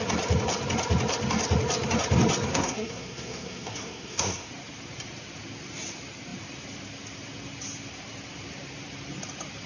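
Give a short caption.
HighTex 204-370PRO heavy-thread decorative-stitch sewing machine running steadily, sewing a thick decorative seam through folded upholstery material with a rapid, even run of needle strokes.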